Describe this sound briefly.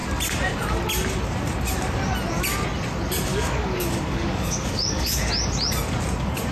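Birds chirping.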